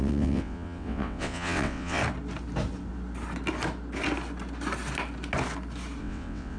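A low outdoor rumble cuts off less than half a second in, then a cardboard Domino's pizza box is handled and opened on a table: scattered sharp clicks, taps and short rustles of cardboard over a faint steady hum.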